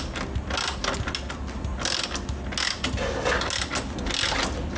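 Socket ratchet wrench tightening a nut: its pawl clicks in a short run on each back-swing of the handle, about once a second.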